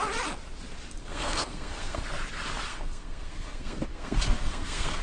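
Zipper on a mesh pet-carrier backpack being pulled open in several short strokes.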